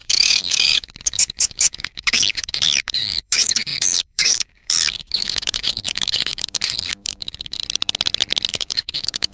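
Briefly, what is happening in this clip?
Recorded swiftlet calling sound, the lure played at a swiftlet house to draw the birds in: a dense, continuous, high-pitched twittering chorus of many swiftlets.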